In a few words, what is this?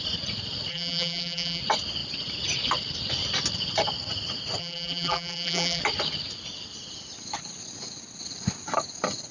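insects, utensils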